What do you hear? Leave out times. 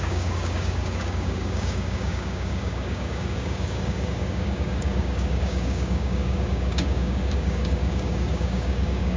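Iveco Urbanway 18 articulated bus's natural-gas engine running steadily, a low hum heard from inside the driver's cab.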